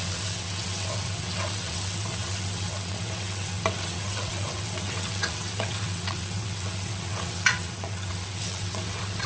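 Yogurt and fried onions sizzling in hot oil in a pan while a spatula stirs and scrapes through them, with scattered clicks of the spatula against the pan over a steady low hum. This is the yogurt being fried into the onion masala to cook off its raw smell.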